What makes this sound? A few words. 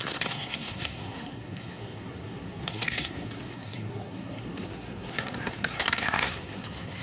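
papad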